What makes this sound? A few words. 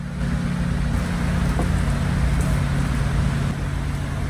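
background noise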